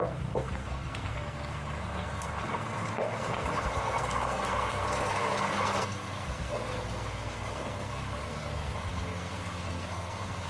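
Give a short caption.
Manchurian sauce with onions and capsicum sizzling and bubbling in a pan while a wooden spatula stirs it, with scattered knocks of the spatula against the pan.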